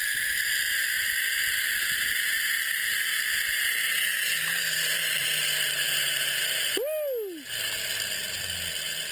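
Zip-line trolley running fast along the steel cable: a steady loud whir and rush of air, with a low hum joining about halfway through. About seven seconds in there is a short squeal that rises and then falls in pitch.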